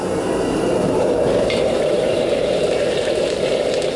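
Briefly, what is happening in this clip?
Fried rice being stir-fried in a wok: steady sizzling over a dense low rush, with scattered light clicks and scrapes of the metal ladle against the wok.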